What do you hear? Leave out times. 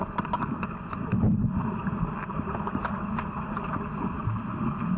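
Pool water heard through an underwater camera: steady muffled water noise with bubbling from kicking fins, crossed by scattered sharp clicks.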